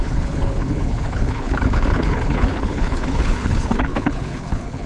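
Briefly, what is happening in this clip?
Mountain bike riding fast down a dirt forest trail: a steady rush of wind on the microphone mixed with tyre noise and the bike rattling over the rough ground.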